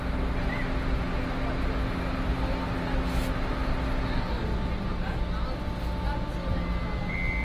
from Kaohsiung Main Station to Formosa Boulevard station
13 May 2014, 19:28